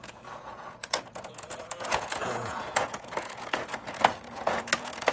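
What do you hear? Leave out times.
Clear plastic blister tray crackling and clicking as hands flex and press it to work figure parts loose, with many sharp snaps.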